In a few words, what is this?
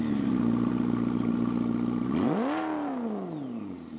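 engine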